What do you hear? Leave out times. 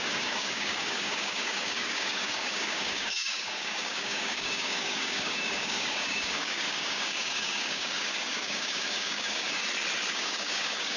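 Straw packing machine running steadily at high speed as it wraps single straws in BOPP film: a dense, even mechanical noise with a faint high steady whine.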